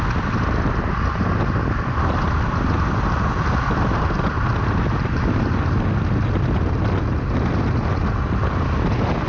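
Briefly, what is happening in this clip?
Wind buffeting the microphone over the rumble of a drift trike's wheels rolling fast downhill on asphalt.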